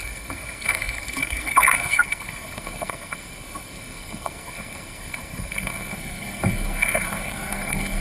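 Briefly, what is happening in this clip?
Kayak paddle strokes dipping and splashing in the water, with water lapping and dripping against the hull, in irregular clusters of small splashes.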